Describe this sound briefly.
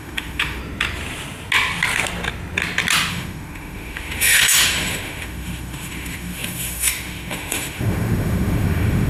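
Blue plastic tape being pulled off, cut and wrapped around a metal dagger scabbard: a string of short scratchy rips and snips, irregular in spacing and strength.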